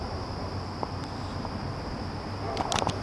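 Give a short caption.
Steady high-pitched insect chorus, with a few scattered clicks of handling or brush.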